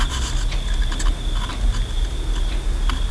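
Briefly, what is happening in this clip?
Light metallic clicks and ticks of small metal parts being handled: a nut being fitted onto a threaded rod in a carbon fibre plate.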